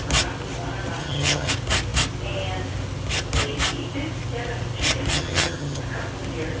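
Palette knife scraping and tapping oil paint on a palette, mixing colour in several short runs of quick strokes; faint.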